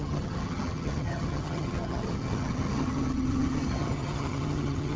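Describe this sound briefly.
Dennis Trident 2 double-decker bus heard from inside the saloon while driving.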